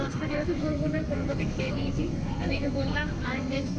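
A woman talking in Bengali over a steady low background rumble.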